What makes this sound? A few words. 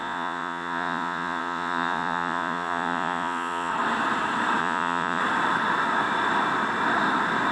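sound effect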